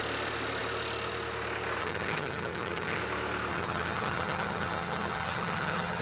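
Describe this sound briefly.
A Toyota pickup's carbureted four-cylinder engine idling steadily, just started cold after months of sitting. The exhaust is unfinished and leaks at a gasket near the header.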